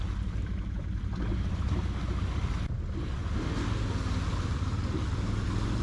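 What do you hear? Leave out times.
ATV engines running with a low, steady drone, one of the quads stuck in a deep mud hole.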